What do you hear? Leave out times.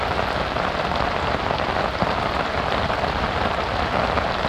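Steady rain falling on a river's surface, an even wash of patter with no breaks or single drops standing out.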